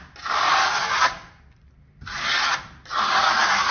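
Steel trowel spreading a thin coat of decorative plaster across a panel: about three strokes, each roughly a second long, with short gaps between.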